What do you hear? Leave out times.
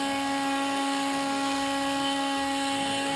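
Electric motor and propeller of a Sky Surfer RC glider, heard from a camera on board in flight: a loud, steady whine with a faint rush of air.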